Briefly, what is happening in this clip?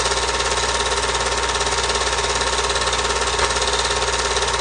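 Home-movie film projector running steadily.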